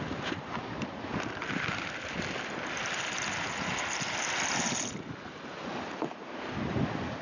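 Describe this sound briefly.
Wind and surf hiss.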